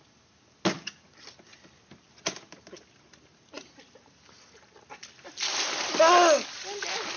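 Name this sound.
pouring water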